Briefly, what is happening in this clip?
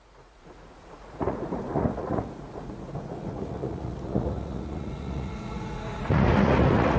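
Thunderstorm with rain: low rumbles build from near silence.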